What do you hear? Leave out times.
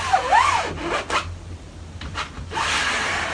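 A squeegee dragged across a silkscreen mesh in three long scraping pulls, pressing ink through the screen.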